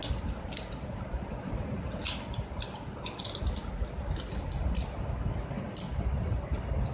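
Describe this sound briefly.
Small sharp clicks and ticks of the Lenovo A2020a40's plastic mid-frame, flex cable and circuit board being pressed and handled, coming in scattered clusters over a steady low rumble.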